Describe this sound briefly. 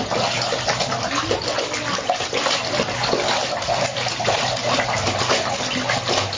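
Soapy water sloshing and splashing in a plastic basin as clothes are scrubbed and swished by hand, with irregular small splashes throughout.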